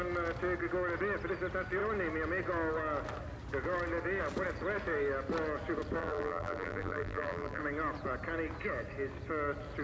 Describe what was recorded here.
World Superbikes 2003 ... Qualifying ... part two ... one point stereo mic to minidisk ...